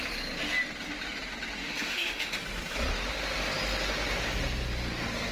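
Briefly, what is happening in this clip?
Truck engine running under load, its pitch rising and falling, over a heavy low rumble.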